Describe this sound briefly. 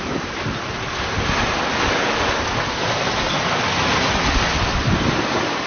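Wind gusting on the microphone over the rush of waves around a sailing yacht under way in rough sea.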